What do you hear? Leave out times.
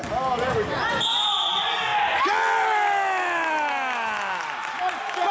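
Basketball sneakers squeaking on a hardwood gym floor.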